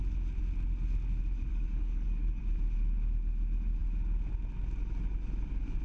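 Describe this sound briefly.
Vehicle engine running at speed under heavy wind and road rumble on an outside-mounted camera, the engine note rising and falling with the throttle.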